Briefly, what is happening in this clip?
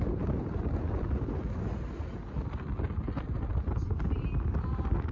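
Wind buffeting a phone microphone held out of the window of a moving car, over steady road and engine noise.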